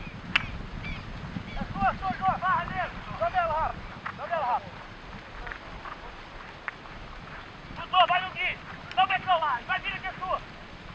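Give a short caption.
Polo players shouting short calls to one another across the field, heard from a distance in bursts, with a few sharp knocks.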